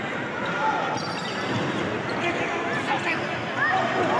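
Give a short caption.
Indoor volleyball rally in a large, echoing sports hall: the ball struck and hitting the floor over and over, shoes squeaking on the court, and players shouting.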